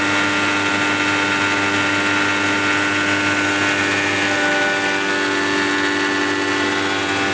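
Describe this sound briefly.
Grain grinder running steadily under load: a loud, even mechanical drone with several steady whining tones over a rushing hiss.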